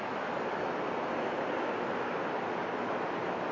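Twin jet engines of a Boeing 767-300ER freighter at takeoff thrust during the takeoff roll, heard from afar as a steady rushing noise that swells slightly about half a second in.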